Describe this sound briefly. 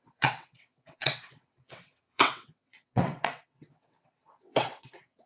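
Handling noises from boxes of Upper Deck The Cup hockey cards being moved and opened: about a dozen short, irregular knocks and rustles with gaps between them.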